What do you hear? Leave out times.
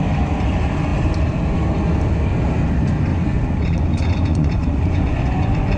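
Four-cylinder engine of a WISSOTA Hornet dirt-track race car running steadily, heard from inside the car, its pitch drifting slightly up and down with the throttle.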